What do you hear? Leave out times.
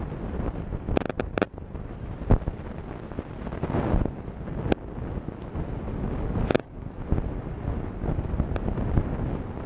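Wind buffeting the microphone with a continuous rough rumble, broken by a string of sharp pops and knocks.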